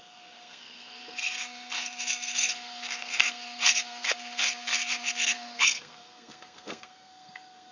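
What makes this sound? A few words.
servo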